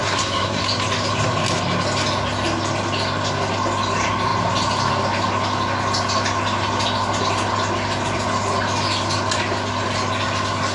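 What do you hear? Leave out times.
Aquarium aeration bubbling steadily: a constant low hum under the fizz and fine ticking of streams of rising air bubbles.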